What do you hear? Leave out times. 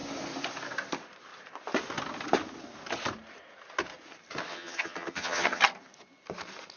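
Irregular handling noise: rustling and scraping, with many short sharp clicks and knocks, as objects and a handheld camera are moved around a microwave oven.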